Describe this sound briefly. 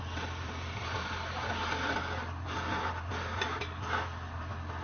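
Wood lathe running with a steady low hum while a hand-held turning chisel scrapes against the spinning wooden vase, a rough scraping noise that swells and eases as the tool is worked.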